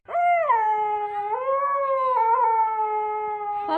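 A puppy giving one long howl of about three and a half seconds, its pitch wavering and stepping up and back down partway through, then a short rising cry near the end.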